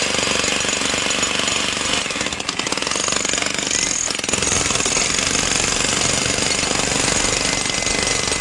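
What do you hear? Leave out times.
Milwaukee M18 Fuel cordless rotary hammer in chisel mode, hammering continuously into a thick, hard old concrete foundation reinforced with steel mesh, breaking it out.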